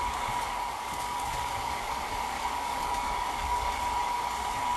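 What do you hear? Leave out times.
Small electric bubble machine's fan motor whirring steadily with a high whine.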